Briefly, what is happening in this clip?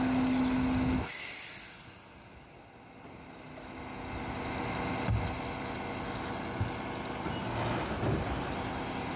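Mack LEU garbage truck's diesel engine running with a steady hum.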